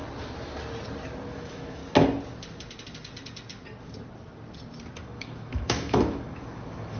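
A sharp metallic knock, then about a second of fast, even ratchet clicking, roughly ten clicks a second, and two more knocks near the end: a bicycle part or tool with a ratcheting mechanism being worked by hand.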